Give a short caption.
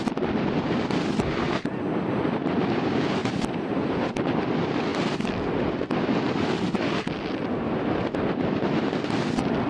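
Many fireworks going off at once: a steady din of overlapping crackles and bangs.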